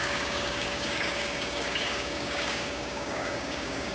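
Water pouring and splashing into a larval rearing tank, a continuous watery rush, with a faint steady tone underneath.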